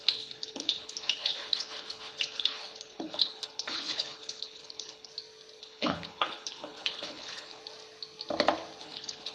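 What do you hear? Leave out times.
Jaggery melting in hot ghee in a non-stick kadhai: a faint crackling sizzle, with taps and scrapes of a wooden spatula pressing and stirring the lumps and a few louder knocks of the spatula against the pan. A faint steady hum runs underneath.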